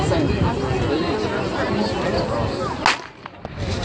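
Spectators chattering, then a single sharp starter's pistol shot about three seconds in, starting a 100 m sprint; the sound drops away briefly just after the shot.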